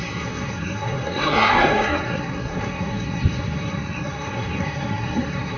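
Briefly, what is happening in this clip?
Diesel locomotive horn.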